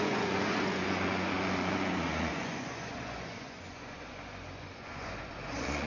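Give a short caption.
XCMG LW300FN wheel loader's diesel engine running as the machine works a log grapple, its revs rising and falling.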